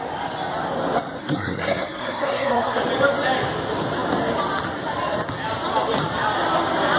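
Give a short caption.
Basketball game sounds on a hardwood gym floor: a ball bouncing and spectator chatter throughout.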